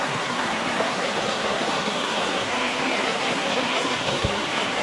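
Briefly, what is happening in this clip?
Creek water rushing over rocks and small cascades, a steady even rush.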